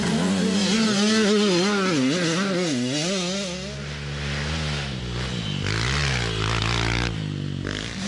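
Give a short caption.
Several youth dirt bikes passing one after another, their engines revving up and down as the riders work the throttle.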